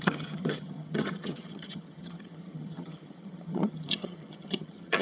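Plastic Lego bricks clicking and rattling as they are handled and pressed together, a series of small irregular clicks with a louder cluster near the end.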